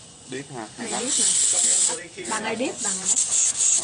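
Speech in Vietnamese, with a high scratchy rubbing hiss twice over it.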